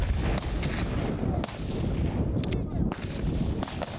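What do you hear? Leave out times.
Rifle gunfire from several shooters.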